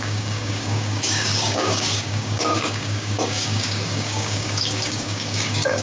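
Cashews, raisins and almonds sizzling steadily in hot oil and ghee in a kadai, fried through with the raisins puffed up. A metal spatula scrapes and clinks against the pan several times as it pushes the nuts aside.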